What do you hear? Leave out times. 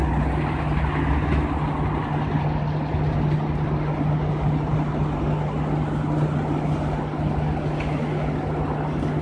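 Bus engine idling steadily, a constant low hum with a rumble beneath it.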